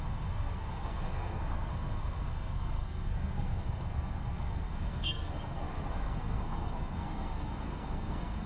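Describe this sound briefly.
Steady rumble of a car driving on a highway, tyre and engine noise.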